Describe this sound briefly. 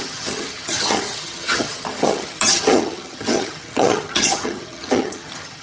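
Steel spoon scraping and knocking against a metal kadai as crumbled boiled goat blood is stirred into frying intestines, shallots and curry leaves, with a light sizzle underneath.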